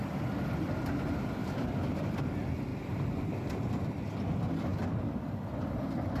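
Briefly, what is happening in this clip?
Tractor engine and KRONE BigPack 1290 HDP XC high-density large square baler running while baling straw windrows.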